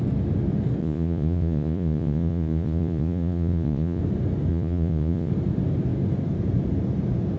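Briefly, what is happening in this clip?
Jet airliner cabin noise in flight: a steady low drone of engines and rushing air, heard from inside the cabin.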